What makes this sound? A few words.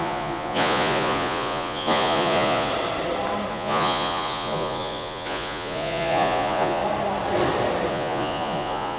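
badminton racket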